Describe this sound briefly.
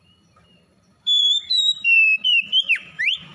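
Oriental magpie-robin (kacer) singing loud phrases of clear whistled notes with sharp downward sweeps.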